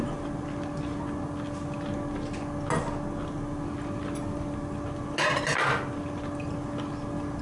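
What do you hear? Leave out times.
Spoons and chopsticks clinking and scraping against ceramic bowls and a cast-iron pot during a meal.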